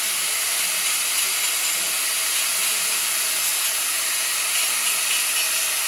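Angle grinder with a cutting disc running steadily as it cuts through thin tin sheet, giving one unbroken, even noise with no pauses.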